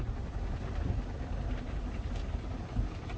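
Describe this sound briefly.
Water from an Autec AES-425 automatic car wash's spray arches drumming on the car's body and windows, heard from inside the cabin as a steady rush.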